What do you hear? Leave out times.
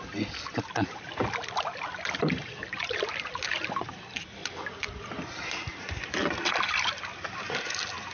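Wet gill net being hauled by hand into a small fishing boat: irregular knocks, clicks and rustles of net, floats and fish against the boat.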